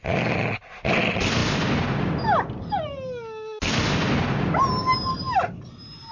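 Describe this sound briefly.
Dog howling over two loud rushing noise swells.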